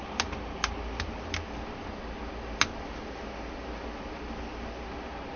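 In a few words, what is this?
tablet clips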